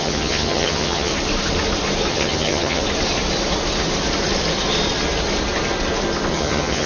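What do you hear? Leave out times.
Chicken kebabs deep-frying in hot oil in a pan, the oil sizzling steadily.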